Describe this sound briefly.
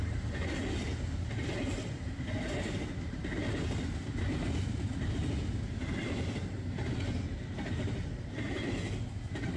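BNSF double-stack intermodal freight train rolling past, its container well cars making a steady loud rumble with repeated clacks of wheels over the rail joints.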